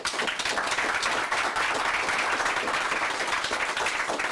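Small audience applauding, many hands clapping in a dense, steady patter.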